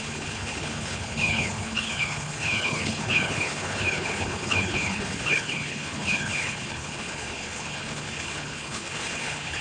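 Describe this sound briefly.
Outdoor ambience.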